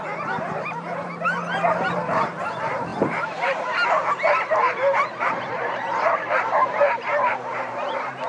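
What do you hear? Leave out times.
A large group of harnessed sled dogs yipping, barking and howling all at once in a continuous excited chorus, the typical clamour of teams hooked up and eager to run.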